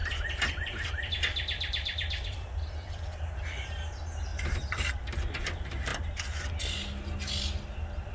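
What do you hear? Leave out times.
Northern cardinal singing.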